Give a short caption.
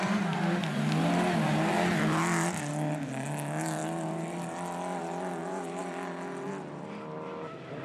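Lada saloon race cars' four-cylinder engines revving hard as they slide through dirt-track corners, several cars in turn, the engine pitch climbing and dropping over and over with the throttle and gear changes.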